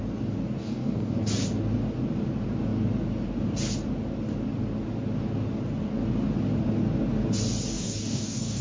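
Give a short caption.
Gravity-feed paint spray gun hissing with compressed air.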